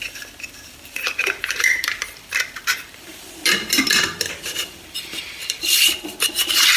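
Glass jars with metal screw-band lids and glass knob tops being handled and assembled: scattered clinks and clatters of metal and glass, then a couple of longer rasping scrapes near the end.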